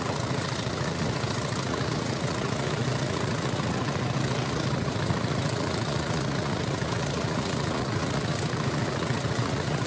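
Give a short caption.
English Electric Class 20 diesel locomotive's turbocharged V8 engine running hard under power, a steady heavy thrash heard from the cab side as the locomotive runs along the line, with no let-up.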